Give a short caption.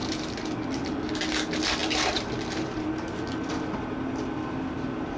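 Crinkling and crackling of a trading-card pack wrapper being handled and opened, with cards rustling.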